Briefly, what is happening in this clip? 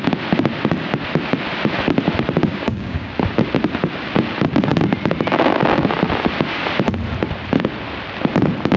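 Fireworks display.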